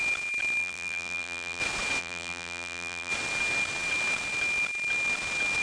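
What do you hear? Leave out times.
NOAA 19 weather satellite APT signal on an FM radio receiver.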